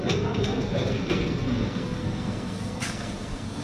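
Indistinct chatter of people in a buffet dining room, with a few sharp clicks, the clearest about three seconds in.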